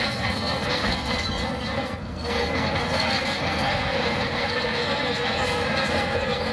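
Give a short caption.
Shantui crawler bulldozer's diesel engine and steel tracks running steadily as it pushes rock fill.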